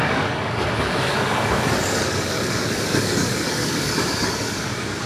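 City street traffic noise: a steady wash of vehicles on the road, easing off slightly near the end.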